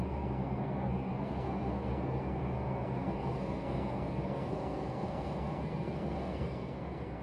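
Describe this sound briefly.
Alstom Metropolitan C830 Circle Line metro train heard from inside the car: a loud, steady rumble of wheels and traction motors at speed.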